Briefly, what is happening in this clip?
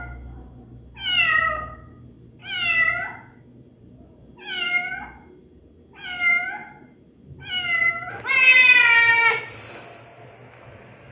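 Cat meowing.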